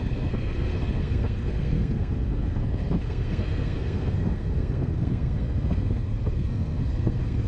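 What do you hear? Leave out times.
Train running at speed.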